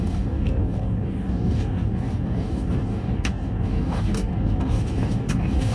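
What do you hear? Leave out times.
Steady low hum inside a car cabin, with faint scattered clicks and smacks of someone chewing and handling food.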